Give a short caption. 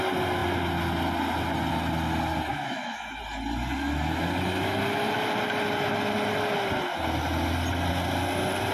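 Caterpillar D6R XL bulldozer's diesel engine working under load with a steady whine, as it pushes brush and debris.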